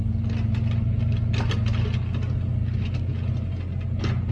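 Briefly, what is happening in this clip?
A vehicle engine idling with a steady low hum.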